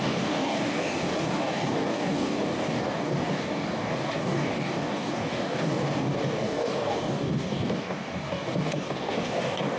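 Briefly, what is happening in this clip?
Two coupled Class 458 electric multiple units pulling away from a stand.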